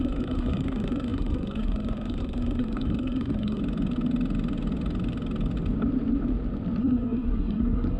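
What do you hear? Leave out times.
Steady wind and tyre rumble picked up by a bicycle-mounted camera while riding on a paved trail.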